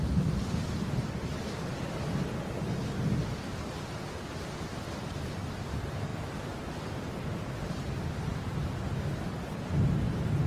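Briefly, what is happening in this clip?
Steady heavy rain with thunder.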